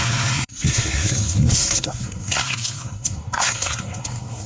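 A cast net slaps down onto shallow creek water with a spreading splash that cuts off sharply under a second in. Several separate sloshes and splashes of water follow, the loudest about two seconds in.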